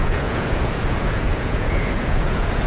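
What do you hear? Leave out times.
Sea surf washing onto a flat sandy beach.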